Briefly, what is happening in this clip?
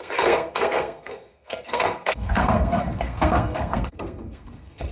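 Hand tin snips cutting through a corrugated steel roofing panel.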